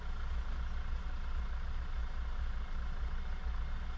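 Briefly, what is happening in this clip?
Car engine idling with a steady low rumble.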